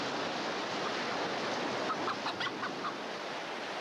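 A chicken clucking in a quick short run about two seconds in, over a steady rush of noise.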